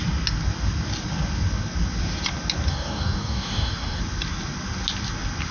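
Light clicks and ticks of a GM 3800 crank position sensor being handled and pushed into its mounting bracket by gloved hands, over a low steady rumble. The sharpest click comes about four and a half seconds in.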